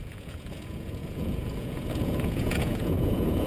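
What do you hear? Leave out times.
Rumble and rattle of a mountain bike rolling fast down a dirt forest trail, mixed with wind rushing over a helmet camera's microphone, rising and falling in waves with a couple of quieter dips.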